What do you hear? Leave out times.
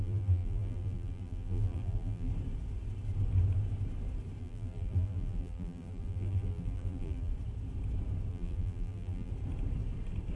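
Steady low rumble of a moving passenger train heard from inside the carriage, the running noise of wheels on rails.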